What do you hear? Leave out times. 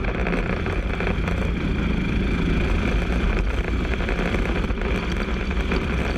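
Briggs & Stratton LO206 kart engine, a single-cylinder four-stroke, running hard at racing speed, heard from on board the kart. Its pitch rises and falls as the kart speeds up and slows through the corners.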